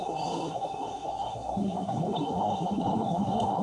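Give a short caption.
Scuba diver's breathing heard underwater.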